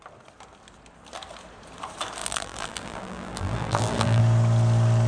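Plastic pouch rustling and clicking as it is handled on the nozzle of a bottle-shape pouch filling machine. About four seconds in, the machine starts and hums steadily as it fills the pouch.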